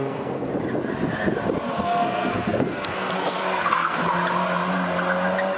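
Small hatchback race car's engine running hard as it climbs and corners, with the tyres squealing through the bend about halfway in.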